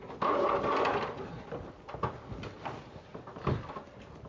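Cable stapler clacking as twin-and-earth cable is stapled along a thermalite block wall: several separate sharp clicks roughly a second apart, after a louder spell of knocking and handling noise near the start.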